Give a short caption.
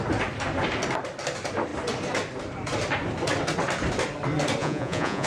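A blitz chess game: quick irregular clicks of pieces set down on the board and the clock being pressed, over low voices.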